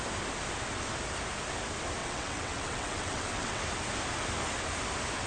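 Torrential rain falling heavily, a steady, even rushing hiss.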